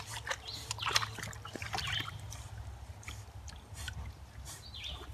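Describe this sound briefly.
Water sloshing and splashing in a tub as two piglets shift about in it, in irregular short bursts.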